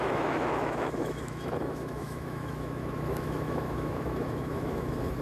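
Engine of a moving vehicle running steadily, with wind rushing over the microphone and a faint steady whine from about a second in.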